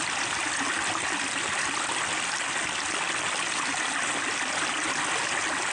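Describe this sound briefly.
A steady, even rushing noise, like running water, with no speech or tune in it.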